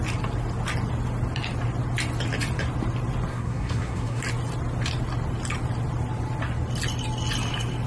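Close-up chewing of a mouthful of sushi: irregular wet mouth clicks and smacks over a steady low hum.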